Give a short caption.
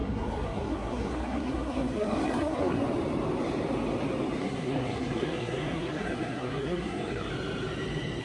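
A metro train entering an underground station.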